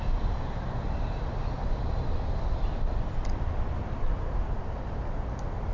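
Steady low outdoor rumble that rises and falls quickly in level, with a few faint ticks.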